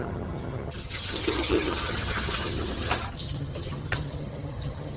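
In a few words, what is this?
running water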